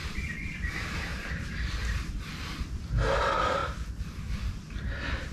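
A man breathing hard while doing squats, with one louder, noisy breath lasting under a second about three seconds in and fainter breaths around it.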